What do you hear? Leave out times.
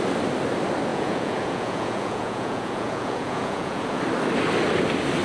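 Ocean surf: small waves breaking and washing up a sandy beach.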